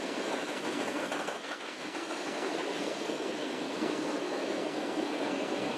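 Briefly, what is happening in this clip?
Freight cars of a Union Pacific train, boxcars and covered hoppers, rolling past at steady speed: a continuous rumble of steel wheels on rail.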